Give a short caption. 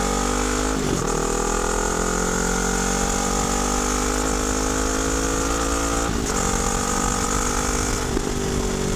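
2017 Yamaha R3's parallel-twin engine through an Akrapovic slip-on exhaust, with the catalytic converter still fitted.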